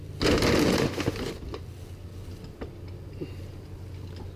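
A pile of metal cotter pins rattling and scraping against a wooden workbench for about a second, followed by a few light clicks as a pin is picked out.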